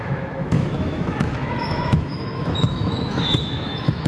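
A basketball being dribbled, a steady bounce about every 0.7 seconds, echoing in a large gym hall.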